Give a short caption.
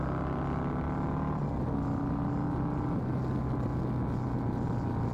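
Harley-Davidson Milwaukee-Eight 131 V-twin motorcycle running through an S&S Super Street 2-into-1 race exhaust while riding. The engine note slides slowly down.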